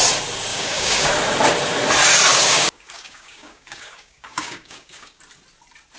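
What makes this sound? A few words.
vacuum cleaner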